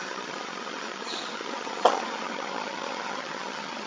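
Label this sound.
ambience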